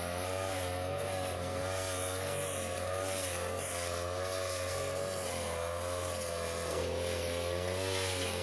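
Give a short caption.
A 42cc brush cutter fitted with a metal blade runs at high speed under load.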